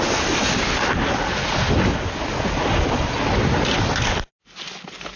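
Wind buffeting a GoPro's microphone together with the steady hiss of sliding fast over groomed snow. It cuts off suddenly about four seconds in, giving way to quieter rustling with a few small clicks.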